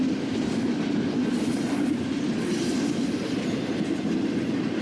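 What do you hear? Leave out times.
BNSF intermodal stack train's cars rolling past with a steady rumble and scattered clicks of wheels over the rail joints.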